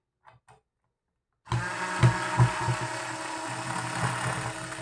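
A few light clicks, then, about one and a half seconds in, a 3.6 V cordless screwdriver starts and runs with a steady whine, with a couple of knocks shortly after it starts. It is running in reverse, backing a screw out of plywood.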